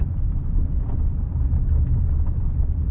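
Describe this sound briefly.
Car driving along a road: a steady low rumble of engine and tyres.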